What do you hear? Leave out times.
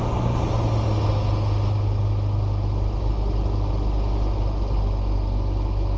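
Bristell light aircraft's engine and propeller at low power during the landing rollout, heard from inside the cockpit as a steady low drone.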